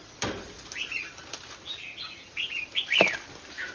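Birds chirping in short, high calls, with two brief sharp noises about half a second and three seconds in.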